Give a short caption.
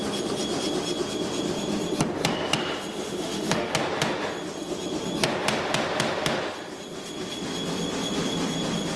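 Hand hammer striking hot steel on an anvil.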